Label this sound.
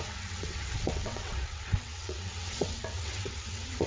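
stirring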